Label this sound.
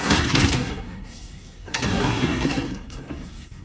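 roller shutter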